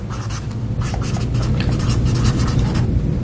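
Pens scratching on paper as several people write, a quick run of strokes that stops about two and a half seconds in, over a low steady room hum.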